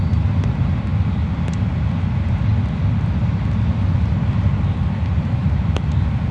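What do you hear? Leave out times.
Freight train of wagons loaded with railway sleepers rolling past, a steady low rumble of wheels on the rails with a few faint clicks, and wind on the microphone.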